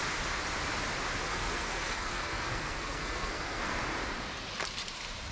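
Ocean surf washing on a beach, a steady rush, with a couple of short sharp scuffs or clicks near the end.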